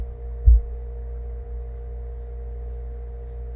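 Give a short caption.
Steady electrical hum.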